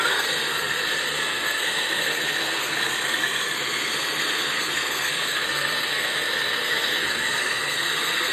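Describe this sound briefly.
Hose-fed gas torch flame running steadily on a copper pipe joint, heating it for soldering.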